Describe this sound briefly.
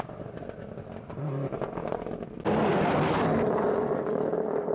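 Rally cars driven hard on a tarmac stage, among them a Subaru Impreza WRX STI: engine notes climbing in steps through the gears and falling away on lifting off, in several short takes that cut abruptly one to the next.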